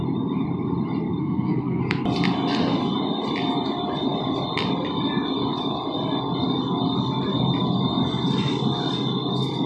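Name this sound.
store ambience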